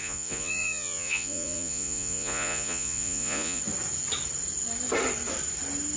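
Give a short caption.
Crickets chirring steadily in the night, a continuous high-pitched trill that is the loudest sound throughout. A kitten mews a few times over it.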